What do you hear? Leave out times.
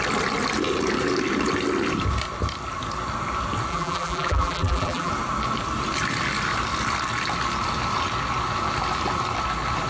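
Tap water running steadily into a sink while a hair closure is washed under the stream, with a thin steady whine over the rush of water.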